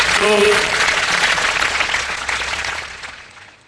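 Audience applause that dies away over about three and a half seconds, with a brief voice calling out from the crowd about half a second in.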